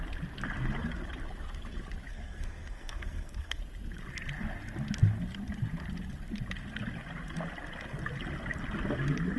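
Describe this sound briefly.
Muffled underwater ambience: water moving and gurgling around a submerged camera, with an irregular low rumble and a few sharp knocks.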